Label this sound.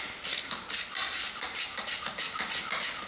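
ratchet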